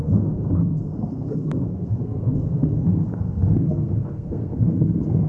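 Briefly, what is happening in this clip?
Underwater ambience picked up by a diver's camera: a steady, low, muffled rumble.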